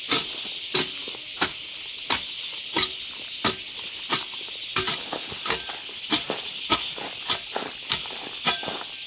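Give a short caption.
A steady chorus of insects.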